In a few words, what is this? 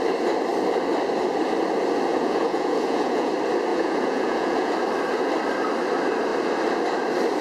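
subway train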